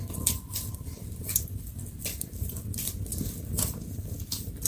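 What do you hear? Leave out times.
Small open wood fire of dry sticks crackling.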